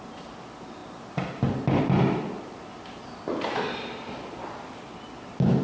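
Hammer tapping a fine finishing nail through a carpet tile into a wall: a quick cluster of four taps about a second in, a brief rustle, then a steady run of taps, about three a second, starting near the end.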